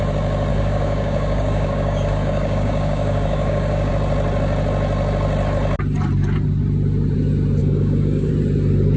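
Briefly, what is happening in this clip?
JCB 3DX backhoe loader's diesel engine running steadily while the backhoe digs soil.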